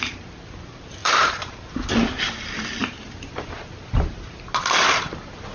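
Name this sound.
cat food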